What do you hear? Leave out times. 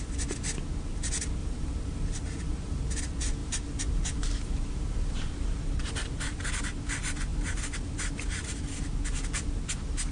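Pen writing on paper on a clipboard.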